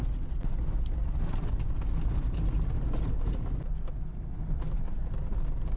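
Cabin noise of a diesel Jeep Wrangler driving over desert dirt: a steady low rumble of engine and tyres, with frequent small rattles and knocks from the bumps.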